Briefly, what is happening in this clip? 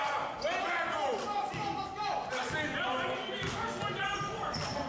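Basketball being dribbled on a hardwood gym floor during play, with repeated short bounces in a large, echoing gymnasium, over players' voices.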